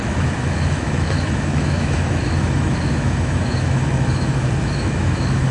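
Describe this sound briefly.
Night-time outdoor ambience: a steady low hum of distant traffic.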